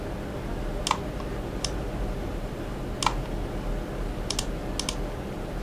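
A handful of sharp computer mouse and keyboard clicks, spaced irregularly, with two quick double clicks near the end, over a steady low hum of background noise.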